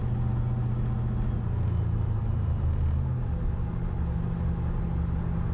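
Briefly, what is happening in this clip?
City bus engine and drivetrain running, heard from inside the passenger cabin as the bus moves: a low drone that steps up and down in pitch several times.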